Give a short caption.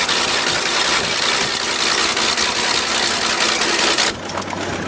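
An engine running continuously with a rough, rattly noise.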